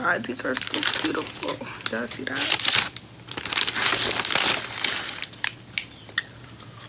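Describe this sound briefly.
Plastic and paper takeout bags crinkling and rustling as they are pulled open and handled.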